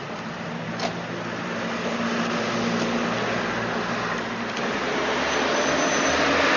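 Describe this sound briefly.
An engine running.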